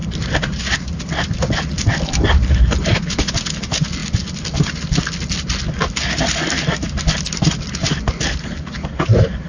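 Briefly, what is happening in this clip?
Plastic spreader scraping and tapping as Bondo body filler and hardener are mixed on a plywood board: a faint, rapid, irregular run of soft clicks and scrapes.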